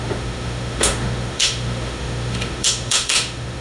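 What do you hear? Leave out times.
Short, sharp crackles of adhesive tape being peeled off the back of a laptop LCD panel, about seven of them at irregular intervals.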